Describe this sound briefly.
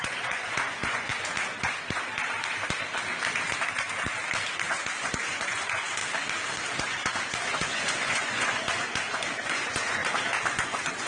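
A large crowd clapping continuously in a big echoing hall, with voices shouting through it, as a noise-making protest.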